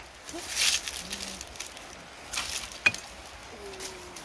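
Leaves and twigs rustling as leafy shoots are pulled down from a tree by hand, in two bursts, then a single sharp snap of a twig breaking about three seconds in.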